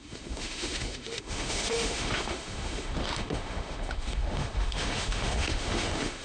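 Irregular footsteps, knocks and clothing rustle on a bass boat's deck as a person gets up and moves forward, with rumbling handling noise on a body-worn camera.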